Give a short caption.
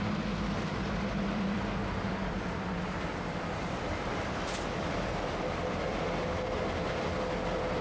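A Norfolk Southern freight train passing.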